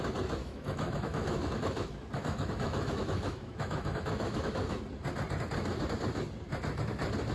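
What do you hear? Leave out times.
Norfolk Southern covered hopper cars rolling past close by: a loud, steady clatter and rumble of steel wheels on the rails.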